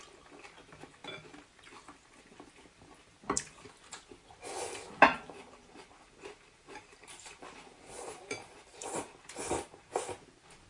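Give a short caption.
Chopsticks and spoons clinking and tapping against glass bowls as two people eat noodle soup.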